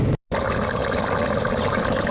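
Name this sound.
bubbling curry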